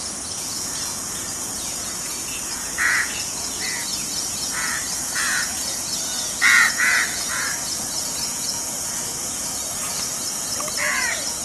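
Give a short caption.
Crows cawing, with short harsh calls repeated in irregular bunches, over a steady high-pitched buzz.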